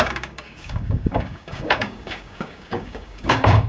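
Room doors with metal lever handles being handled: a string of knocks and clicks, loudest at the start and again about three and a half seconds in.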